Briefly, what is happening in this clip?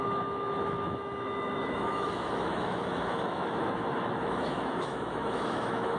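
São Paulo Metro trains at the platform: steady running and traction noise.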